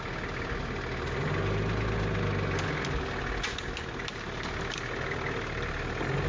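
A four-wheel-drive vehicle's engine running steadily as it climbs a track, its low note swelling for a moment about one and a half seconds in. Several sharp knocks and rattles come in the second half.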